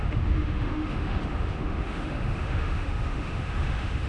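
Wind buffeting the microphone of a GoPro on a moving bicycle, a steady low rumble with the rolling noise of the ride underneath. A faint steady hum runs through the first two seconds.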